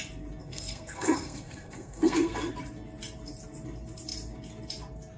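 Saline rinse squeezed through the nose and running out into a stainless steel sink, with a few short, louder wet sputters about half a second, one, and two seconds in.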